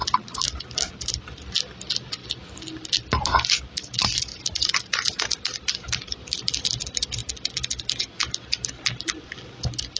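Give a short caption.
Long polished fingernails tapping and scratching on a microphone's metal mesh grille, right on the mic: a run of light, quick clicks and short scrapes.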